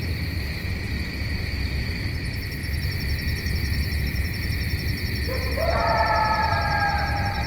Edward G Bevan Fish and Wildlife Management Area, Millville, NJ, USA - distant coyote
A coyote soloed in the distance as I observed the Perseid meteor shower. (fostex fr-2le; at3032)
12 August 2009, 02:00